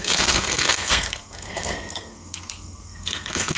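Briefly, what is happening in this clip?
A plastic bag of chocolate chips crinkles and rustles in several bursts while chips are shaken into a glass bowl on a kitchen scale.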